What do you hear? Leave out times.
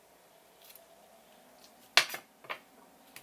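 A kitchen knife cutting through a raw conger eel on a wooden cutting board.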